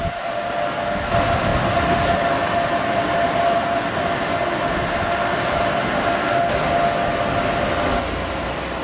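Hot tub jets churning and bubbling the water, a steady rush with a steady mechanical whine running through it. It gets louder about one and a half seconds in and drops in level near the end.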